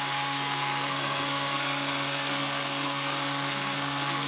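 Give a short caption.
A benchtop thickness planer running steadily and loudly: a constant motor whine and hum over a rushing noise.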